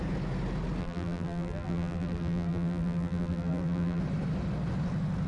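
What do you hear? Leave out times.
Keeway Buccaneer 250i motorcycle engine idling steadily while the bike stands stopped.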